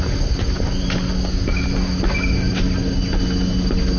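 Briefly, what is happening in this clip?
Forest insects droning steadily at a high pitch.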